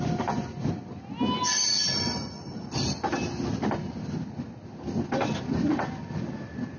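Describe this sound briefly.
Indian Railways LHB passenger coaches rolling past close by, their wheels clattering over the rail joints.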